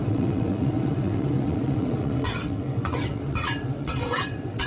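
A low steady hum, then from about halfway in, five quick scraping strokes of a metal spatula stirring in a wok.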